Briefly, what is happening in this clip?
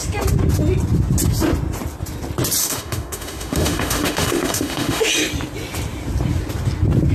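Children's voices talking and calling out, broken by a few sharp knocks.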